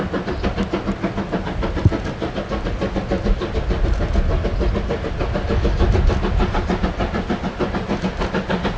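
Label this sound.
steam locomotive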